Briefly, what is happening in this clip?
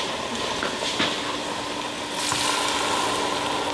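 Falafel balls deep-frying in hot oil in a small stainless steel saucepan: a steady sizzle.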